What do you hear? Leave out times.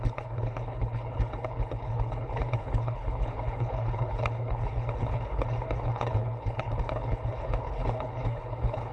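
Steady wind and road rumble picked up by a handlebar-mounted GoPro Hero 4 on a bicycle rolling over a concrete path.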